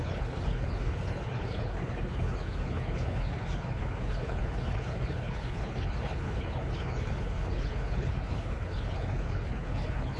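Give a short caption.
Steady low drone of semi-truck diesel engines running in a truck stop lot, with frequent short, high chirps over it.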